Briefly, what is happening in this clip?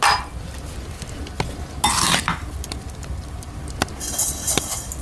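A utensil stirring and beating in a bowl.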